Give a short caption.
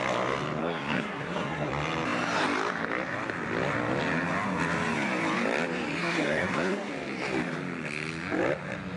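Several motocross bikes' engines revving hard, their pitch repeatedly rising and falling and overlapping as riders work the throttle and shift through the corners and jumps.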